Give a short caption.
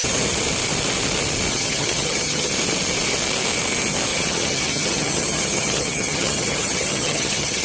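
Angle grinder with a cut-off disc cutting through the weld seams of a microwave oven transformer's laminated steel core.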